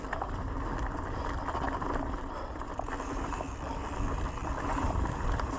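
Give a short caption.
Mountain bike rolling down a leaf-covered dirt trail: continuous tyre and bike noise with wind rush on the microphone.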